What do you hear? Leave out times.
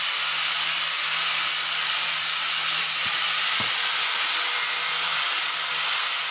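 Electric angle grinder running without a break as its disc grinds away the curved edge of a hardwood chopping board: a steady high whine mixed with the rasp of wood being cut.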